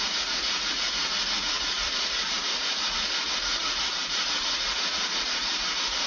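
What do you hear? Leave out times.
Steady static hiss from a radio-scanning ghost-hunting device sweeping the bands, with only small flickers in level. It picks up no stations, just noise.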